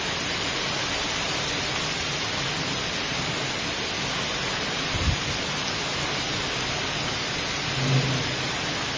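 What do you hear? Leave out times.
Heavy rain pouring steadily, a constant even hiss of downpour on wet paving and trees.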